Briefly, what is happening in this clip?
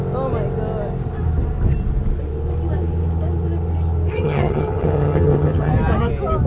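Outboard motor of a covered wooden passenger boat running steadily while under way, with people's voices over it.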